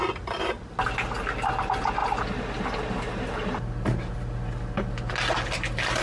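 Dishes and utensils clinking and knocking: a quick run of small ringing taps about a second in, one sharp knock near the middle, and more clatter near the end.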